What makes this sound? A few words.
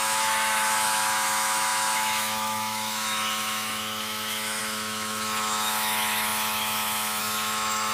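sawmill engine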